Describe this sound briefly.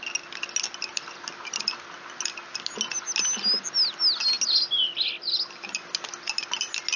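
Wooden lace bobbins clicking rapidly against one another as Idrija bobbin lace is worked.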